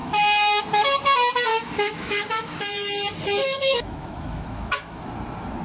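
A lorry's telolet horn, a multi-tone air horn, playing a quick tune of short notes that step up and down in pitch. It stops about four seconds in, leaving a low rumble of passing lorries.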